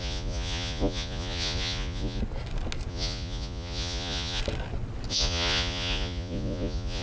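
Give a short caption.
Confetti and paper debris rustling and crinkling as a hand rummages inside a clear plastic vacuum dust bin.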